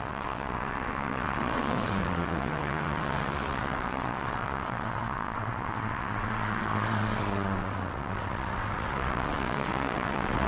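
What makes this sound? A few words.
car engine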